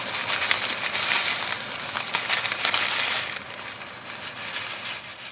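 Crinkling and crackling of a plastic bag of dry soup noodles as the noodles are poured into a pot of soup, with many small clicks, fading away to silence near the end.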